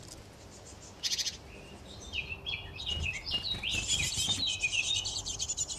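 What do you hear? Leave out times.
Hungry tit nestlings begging.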